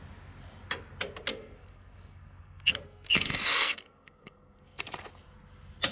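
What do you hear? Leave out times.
Cordless drill with a socket spinning on a bolt of a riding mower's deck-height linkage in short bursts.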